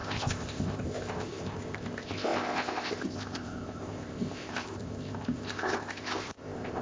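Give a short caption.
Small boat's outboard motor running with a steady hum, with a few sharp knocks on the hull or gear.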